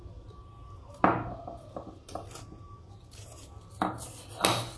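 A few hard knocks as a heavy stone pestle is handled on the stone slab weighting the paneer in a steel colander. The loudest knock is about a second in, and two more come near the end.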